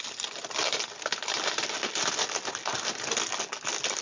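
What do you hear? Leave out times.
Cellophane wrapping being pulled and crumpled off a boxed set.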